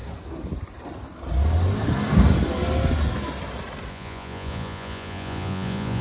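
Suzuki Carry mini truck's small engine revving as the truck pulls away, its pitch climbing, falling back about three seconds in, then climbing again.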